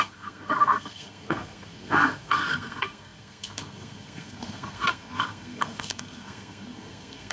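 Scattered light clicks and taps at irregular intervals, roughly a second apart, with soft handling noise between them.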